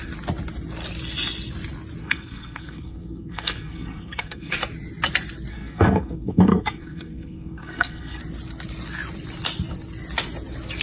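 Handheld plastic lemon squeezer clicking and tapping as a lemon is pressed over a bowl, with two heavier knocks about halfway through.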